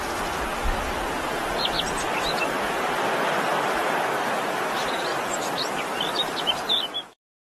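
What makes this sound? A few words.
bird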